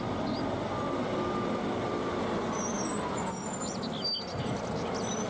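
Diesel engine of a MAN concrete mixer truck running steadily, then cutting off just before the end.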